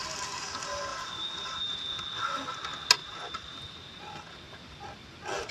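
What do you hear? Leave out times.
Electric motor and gearbox of an MN99s RC crawler whining high, wavering in pitch with the throttle.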